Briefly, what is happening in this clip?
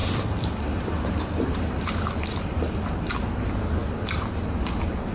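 Close-up chewing of fried noodles, with scattered light clicks of wooden chopsticks against a steel bowl, over a steady low hum.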